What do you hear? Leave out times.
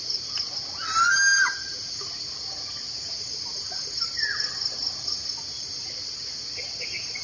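Forest insect chorus: a continuous high, even buzzing.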